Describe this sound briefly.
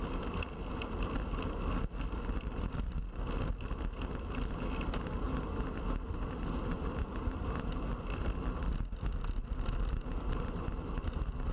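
Wind rushing over the microphone and tyre noise from a road bike ridden at speed: a steady rushing noise, heaviest in the low end, with the odd brief bump.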